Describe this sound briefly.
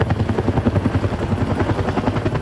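Two-bladed helicopter with a water bucket slung on a longline flying low overhead.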